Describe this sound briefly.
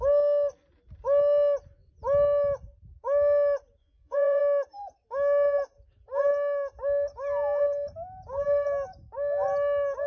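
African wild dogs calling.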